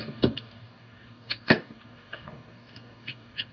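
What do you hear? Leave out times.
Light clicks and taps from handling a tablet's opened metal frame: it is set down on the tabletop.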